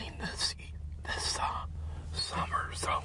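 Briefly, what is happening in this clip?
Whispered speech close to the microphone, in irregular bursts, over a steady low hum.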